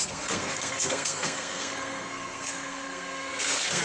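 Tomra T-53 reverse vending machine taking in a plastic bottle: a few clicks, then its motor runs steadily with a hum as the bottle is turned in the chute, and a louder burst of noise comes near the end.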